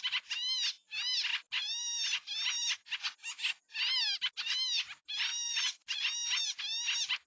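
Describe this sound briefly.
Pied triller (kapasan kemiri) calling busily.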